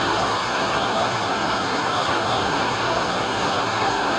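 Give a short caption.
Heavy thunderstorm rain pouring down steadily: a dense, even rush of noise.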